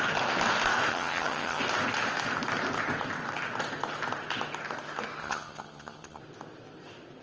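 Audience applauding, loudest in the first couple of seconds and fading out by about six seconds in.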